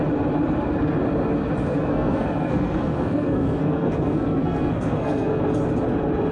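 Tram running steadily along its track, heard from inside the driver's cab: an even rumble of wheels on rail with a low steady hum running through it.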